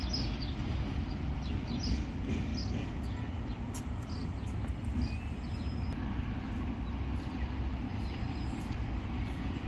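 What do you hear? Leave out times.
Steady outdoor background noise, a low rumble.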